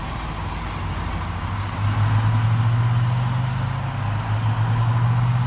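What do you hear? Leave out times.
Crickets chirp in a fast pulsing rhythm that grows louder.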